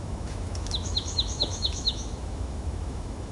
Minstead, UK - 044 Glorious Day